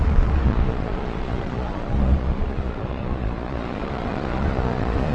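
Wind blowing across the camera microphone: a steady rushing noise with an uneven low rumble, with the sea's surf possibly mixed in.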